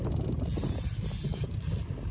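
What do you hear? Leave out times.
Wind buffeting the microphone: a loud, uneven low rumble.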